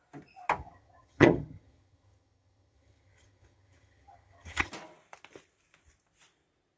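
A heavy metal door on an old tractor's cab slammed shut with a loud thunk about a second in, just after two lighter knocks. A few smaller metallic clanks and knocks follow a few seconds later.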